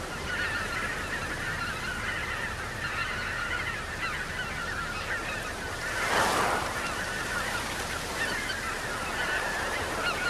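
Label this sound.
goose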